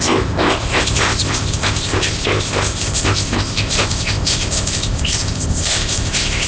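Plastic onigiri wrapper crinkling and crackling as it is torn and peeled open by hand, a quick run of sharp crackles, densest at the start, with eating noises.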